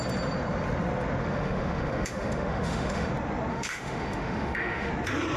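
Metal tools clinking against the steel bolts and casing of a cargo pump, four sharp clinks over a steady workshop noise. A short stretch of hissing noise comes in near the end.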